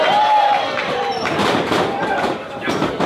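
Voices calling out in a hall over a wrestling match, with a few sharp slaps and thuds of wrestlers' bodies and strikes in the ring: two close together around the middle and another later on.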